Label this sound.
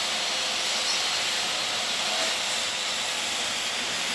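plastering trowel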